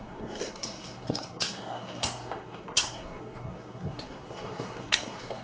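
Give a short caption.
Close-up eating sounds: chewing and wet mouth smacks, with scattered light clicks of a fork against a plate.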